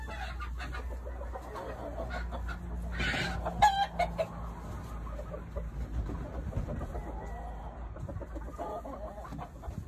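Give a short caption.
Gamefowl chickens calling: hens clucking, with a rooster crowing.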